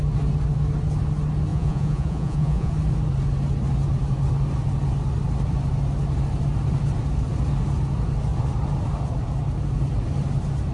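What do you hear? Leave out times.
Infiniti Q50 3.0t's twin-turbo V6 and tyre and road noise heard from inside the cabin at highway speed, around 95 mph, as a steady low drone.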